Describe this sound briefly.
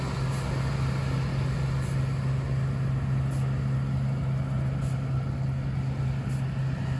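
New Holland TX68 Plus combine harvester running steadily while cutting and threshing winter barley, a loud, even engine drone from its 310 horsepower Iveco engine.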